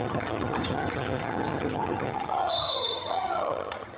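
A basketball being dribbled on a hardwood court with shoes squeaking, then a short, shrill referee's whistle about three seconds in that stops play.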